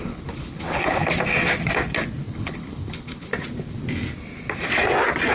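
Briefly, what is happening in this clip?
Handling noise from a leather long wallet and its cardboard gift box being moved about on a desk.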